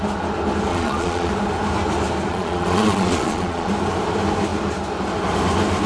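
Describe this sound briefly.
Light-rail tram running along its track: a steady rumble of wheels and running gear with faint scattered rail clicks.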